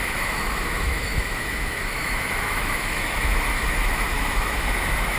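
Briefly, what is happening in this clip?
XAircraft X650V X8 multirotor's eight motors and propellers hovering at a distance, a steady whir, with wind rumbling on the microphone.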